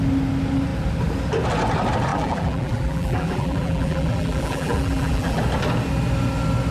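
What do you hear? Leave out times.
Kobelco hydraulic crawler excavator's diesel engine running steadily as it digs, its note shifting with the load, with a few scattered clunks and scrapes of the bucket in rocky earth.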